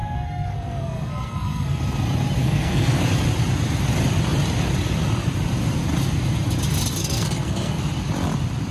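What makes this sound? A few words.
motorcycle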